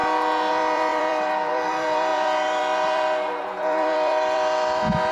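Stadium train-style air horn sounding a long, steady multi-note chord to celebrate a touchdown, with a short dip a little before three and a half seconds in and a sharp click near the end.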